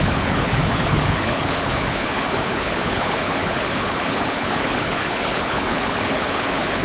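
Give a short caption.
Heavy rain falling steadily in a dense hiss.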